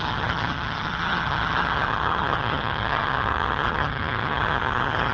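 Cycling-race team cars driving past one after another close by: engine and tyre noise on the road, with a low engine hum fading in the first second or so. People are talking over it.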